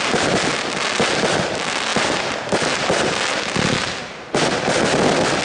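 Aerial fireworks bursting: a dense, continuous crackle of many bangs and popping stars, easing briefly about three and a half seconds in, then coming back suddenly and loud as a large crackling shell breaks.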